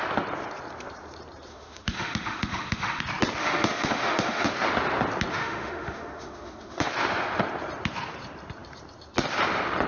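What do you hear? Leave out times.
Havana Nights aerial firework cake firing shot after shot.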